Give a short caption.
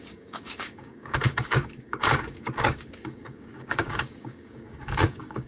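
Small carving knife cutting and scraping cottonwood bark by hand in short, irregular strokes.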